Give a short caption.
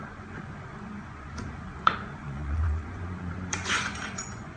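Small metal parts clinking and tapping against a Mercedes-Benz 722.6 transmission valve body as it is assembled by hand: scattered sharp clinks.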